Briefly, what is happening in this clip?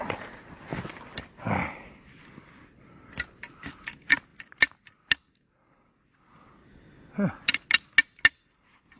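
Steel traps, chain and cable stake being handled while traps are pulled: scattered metallic clinks and knocks.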